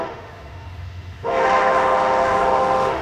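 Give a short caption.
Amtrak Auto Train's GE P42DC Genesis locomotives sounding their horn for grade crossings in a run of long and short blasts.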